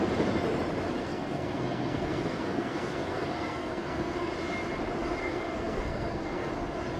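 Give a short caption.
Double-stack intermodal container cars of a Union Pacific freight train rolling past.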